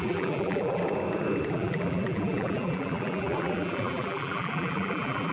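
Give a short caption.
Eurofighter Typhoon's twin EJ200 turbofan engines: steady jet noise from a fighter in flight, with no clear rise or fall.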